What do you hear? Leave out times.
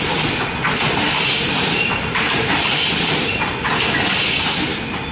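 Automatic bag packing machine running.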